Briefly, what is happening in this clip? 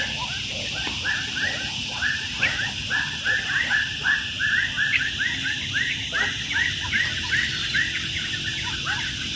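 Dusk chorus of small animals.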